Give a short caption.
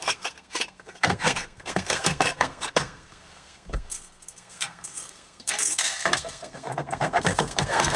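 Camping gear being handled and packed.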